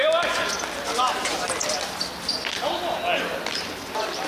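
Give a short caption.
Footballers shouting and calling to each other during play on an outdoor pitch, with now and then the sharp thud of the ball being kicked.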